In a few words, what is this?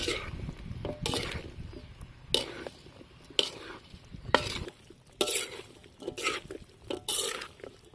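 spatula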